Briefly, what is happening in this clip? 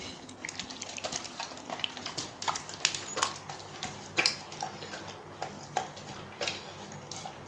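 A dog licking a ceramic plate, its tongue lapping with quick, irregular clicks and taps against the plate.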